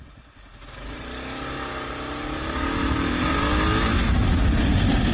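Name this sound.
motorcycle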